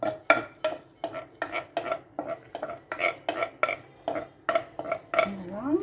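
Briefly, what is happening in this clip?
A wooden spatula and a glass bowl knock against a pot as cooked spaghetti is pushed out of the bowl into the sauce. There are a few scattered clicks.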